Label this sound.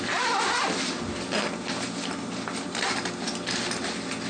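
zipper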